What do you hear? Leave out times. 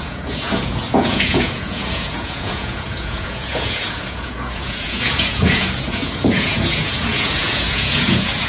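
A handheld shower head sprays water steadily onto a dog's coat in a shower stall, with a few short knocks and splashes.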